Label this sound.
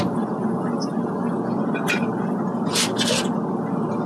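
utensil taps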